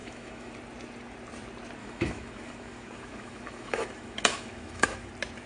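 Pots simmering on the stove, a steady bubbling hiss with a faint hum underneath. A plastic ladle knocks against the pot about five times from about two seconds in as diced nopales are stirred into the chile sauce.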